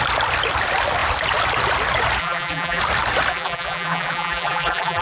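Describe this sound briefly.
Steady trickle and bubbling of water circulating in a home aquarium, with many tiny bubble pops throughout.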